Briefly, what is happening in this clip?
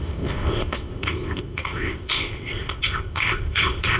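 A spoon clinking and scraping against a stainless steel bowl while plain yogurt is spooned in and stirred, in scattered sharp knocks. Small birds chirp in the background, in short calls that slide downward in pitch.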